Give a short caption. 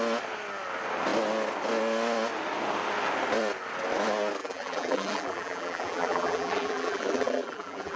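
Motocross dirt bike engine ridden hard.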